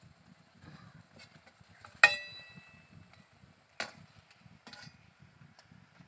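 A single sharp metallic clink with a brief ring about one and a half seconds in, like a steel or aluminium utensil being knocked, followed by two softer knocks, over a low rustle of handling.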